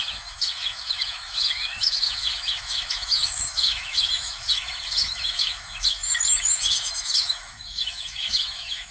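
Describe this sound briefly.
Dense birdsong.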